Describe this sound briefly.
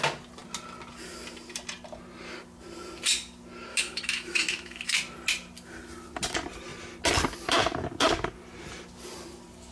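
Hand screwdriver turning the mounting screws of a wall dimmer switch into its electrical box.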